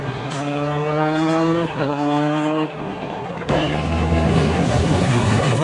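Toyota Corolla WRC's turbocharged four-cylinder rally engine at full throttle, its pitch climbing through the gears with quick upshifts about two and three seconds in. Partway through, the sound jumps abruptly to a louder, closer pass of the car with a deep rumble.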